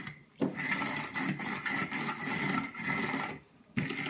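Wooden rolling pin rolling over pie dough on a floured silicone baking mat, in strokes: a short pass at the start, a long pass of about three seconds, then another pass near the end after a brief pause.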